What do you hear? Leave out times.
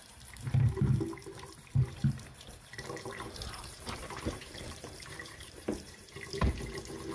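Kitchen tap running onto a freshly welded steel part in a stainless steel sink, cooling it: a steady splash of water on metal, broken by several loud clunks as the steel part is moved and knocked against the sink.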